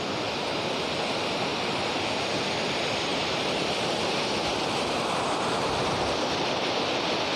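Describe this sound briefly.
A rocky mountain river rushing over boulders: a steady rapids noise that grows gradually louder.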